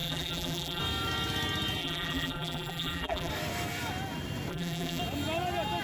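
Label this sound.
traffic and crowd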